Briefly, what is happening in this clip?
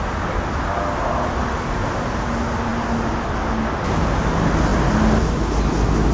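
A Metrolink diesel locomotive approaching at a distance, a steady engine drone.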